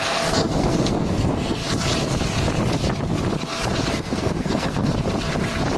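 Wind buffeting the microphone from the window of a moving train, over the train's running noise.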